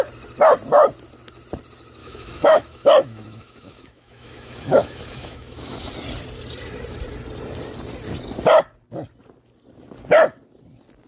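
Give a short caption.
A dog barking in short, sharp barks at intervals.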